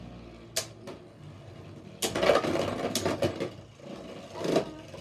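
Beyblade Burst spinning tops clashing and rattling against each other and the plastic stadium walls: a few sharp clicks, then a burst of rapid clatter about two seconds in, and another knock near the end.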